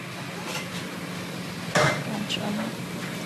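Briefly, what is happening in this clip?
Metal spoon clinking and scraping against a stainless steel plate while flaking cooked fish off the bone.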